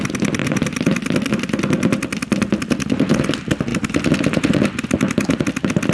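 Paintball markers firing rapid, continuous strings of shots, many a second, in a steady rattle that swells and dips in loudness.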